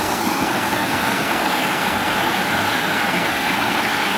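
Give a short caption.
Steady rush of a rocky mountain stream, water spilling over small cascades between boulders.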